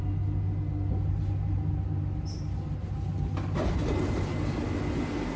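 Dubai Metro train heard from inside the carriage: a steady low hum with several steady motor tones that die away as the train comes to a stop at a station. About three and a half seconds in there is a sudden loud rush of noise.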